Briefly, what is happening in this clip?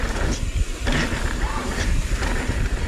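Mountain bike running fast down a dirt trail: tyre noise and heavy wind rumble on the microphone, with the bike rattling and knocking over roots and rocks many times.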